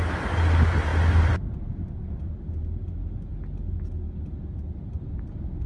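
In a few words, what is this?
diesel railcar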